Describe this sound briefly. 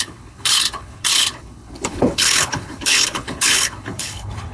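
Hand ratchet backing out an 18 mm brake caliper bracket bolt: six quick bursts of ratchet clicking, one for each swing of the handle.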